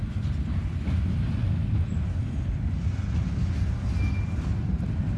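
Freight train cars rolling past, a steady low rumble of wheels on the rails.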